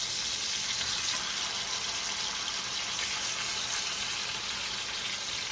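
Pork chops frying in oil in a skillet, with a steady, even sizzle as they are turned over with tongs.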